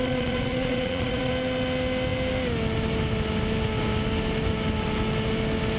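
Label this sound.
RC plane motor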